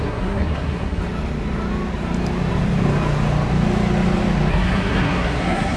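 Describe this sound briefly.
Road traffic.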